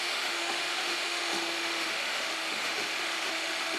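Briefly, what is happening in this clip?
Electric hand mixer beating egg yolks and sugar in a glass bowl: a steady motor whir with the beaters churning the batter.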